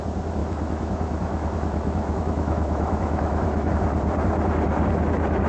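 Motorcycle engine running at low speed as the bike rides up, its steady low hum growing louder as it approaches.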